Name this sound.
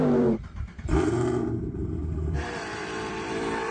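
car engine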